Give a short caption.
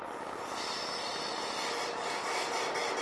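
A DB class 225 diesel-hydraulic locomotive hauling a train of towed locomotives runs past, its engine a steady drone under the hiss of road traffic.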